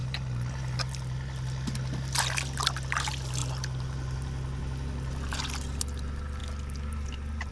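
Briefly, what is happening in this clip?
Bare hands digging and scooping through wet mud and shallow water in a trench, with several bursts of splashing and sloshing.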